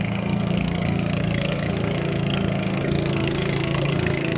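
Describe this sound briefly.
Small motorboat's engine running steadily, growing louder as the boat comes closer.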